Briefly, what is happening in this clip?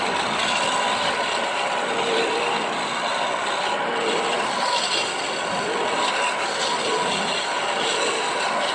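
Steel turning chisel cutting into a teak blank spinning on a wood lathe: a continuous scraping, shaving noise over the hum of the lathe's electric motor.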